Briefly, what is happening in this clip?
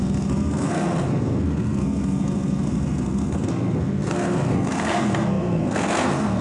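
Indian Scout Bobber's V-twin engine breathing through short aftermarket slip-on mufflers, firing up and idling loud and lumpy. It gets a few quick throttle blips.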